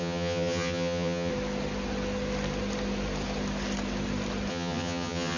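Steady low hum with a few faint rustles and clicks, as plastic mailer packaging is handled.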